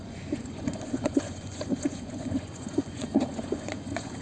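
Hands rubbing and pressing seasoning into the skin of a whole raw chicken on a wooden board: irregular soft wet squelches and slaps, the loudest about three and a half seconds in.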